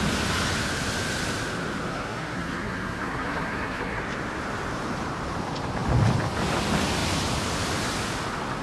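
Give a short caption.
Stormy surf breaking over coastal rocks in a strong wind.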